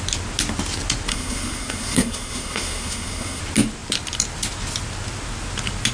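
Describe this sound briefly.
Small metallic clicks and scrapes of a pick working at the brass lock core of a cheap padlock, prying at its retaining clip.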